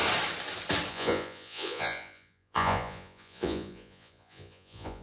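A plastic bag of salad greens rustling as it is handled, then, after a brief break, a stainless steel saucepan knocking and clinking a few times.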